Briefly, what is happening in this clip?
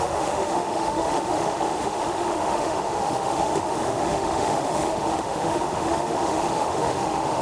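Freight train of Eas open wagons, headed by a class 131 twin electric locomotive, passing close by.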